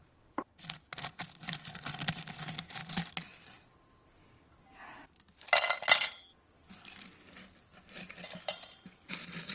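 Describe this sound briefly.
Dried mushroom slices rustling and clattering as they are handled out of a glass jar and dropped into an enamel bowl, in uneven bursts with pauses.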